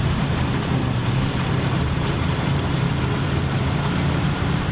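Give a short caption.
Massey Ferguson 35 tractor engine running steadily under load while pulling a JF MS70 trailed combine harvester, mixed with the steady mechanical noise of the harvester's working parts as it harvests barley.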